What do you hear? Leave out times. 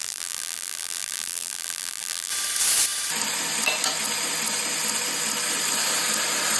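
Knife-making belt grinder running with a steady hiss as a handle scale is ground against the belt. A few sharp clicks come through along the way.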